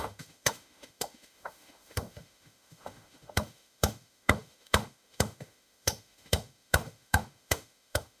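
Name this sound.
chopping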